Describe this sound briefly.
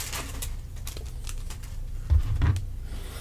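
Crinkling and rustling of handled trading cards and pack wrappers.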